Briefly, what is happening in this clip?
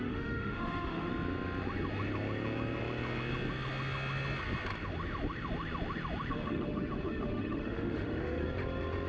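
Police two-tone siren alternating between a high and a low note, at times changing to a rapid warble, over a motorcycle engine revving up and down as it accelerates and shifts.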